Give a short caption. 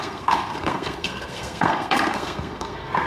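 A small rubber ball being hit by hand against a concrete wall and bouncing on the court during a rally, as sharp smacks at irregular intervals. Players' voices run underneath.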